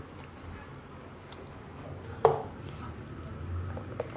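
A steel ladle working thin rava dosa batter in a steel pot: a couple of light clinks of ladle on metal, the clearest about two and a half seconds in, with batter pouring back from the ladle.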